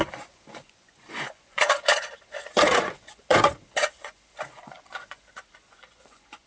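Small plastic parts of a miniature wheelie bin clicking and knocking as they are handled and fitted together, with the lid being put on. The clicks are irregular, some in quick pairs, and thin out near the end.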